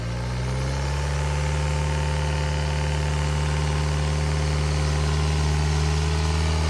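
Isuzu 4KH1 four-cylinder turbodiesel running bare on a test stand. It is revved up over about the first second by hand at the throttle, then held at a steady raised speed.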